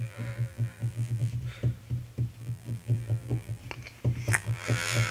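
Handling noise from a phone held close to the face: a low, unevenly pulsing hum with many soft, irregular taps and clicks, and a brief rustle near the end.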